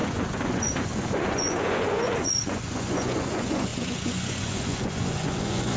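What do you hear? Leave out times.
A car engine accelerating, its pitch climbing in several steps, over steady wind and road noise.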